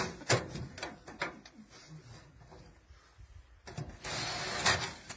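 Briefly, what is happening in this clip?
Steel wheelbarrow being handled in a mock pit stop: repeated knocks and metallic clanks as its wheel is pulled off and refitted by hand.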